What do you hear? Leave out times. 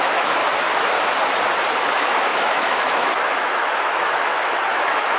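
Shallow rocky creek running over small cascades and riffles, a steady rush of water.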